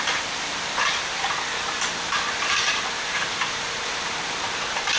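Metal hand tools clicking and clinking on the rear brake hardware during teardown, in several short bursts of sharp clicks: a few in the first three seconds and one more near the end.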